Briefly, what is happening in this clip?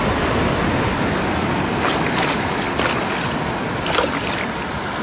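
Steady wash of surf and wind on the microphone.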